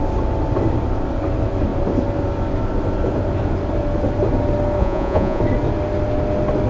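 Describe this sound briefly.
Running sound of a JR 205 series 600-subseries electric train, heard from inside the car: a steady heavy rumble of wheels on rail, with the whine of the traction motors and gears climbing slowly in pitch as the train gathers speed.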